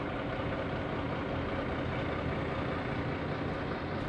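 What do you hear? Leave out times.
Heavy diesel semi truck engine idling steadily.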